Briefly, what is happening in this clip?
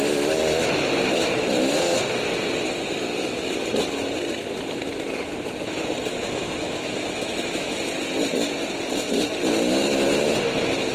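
Two-stroke dirt bike engine heard on board, revving up and easing off in repeated bursts of throttle while riding a rough trail, with occasional short knocks.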